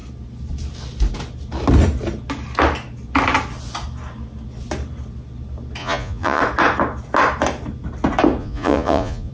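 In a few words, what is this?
knife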